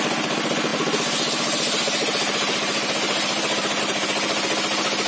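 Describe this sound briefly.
Large circular saw with a 60 cm zigzag-toothed blade ripping a wooden beam into 2-inch boards, its engine running steadily underneath.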